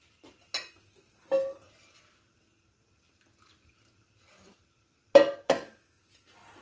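Metal spoon clinking against a glass mixing bowl while stirring hot jaggery syrup into corn flour: a few scattered sharp clinks with a short ring, the loudest two in quick succession about five seconds in.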